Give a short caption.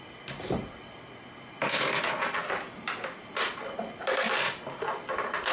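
A small object clattering and rolling across a wooden floor and knocking against a wooden cabinet as a cat bats it about.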